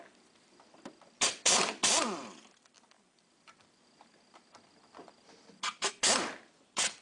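Handheld pneumatic air gun with a number three Phillips bit spinning out the end-plate screws of an air motor in short bursts. Each burst ends in a falling whine as the tool winds down. One cluster of bursts comes about a second in, and another near the end.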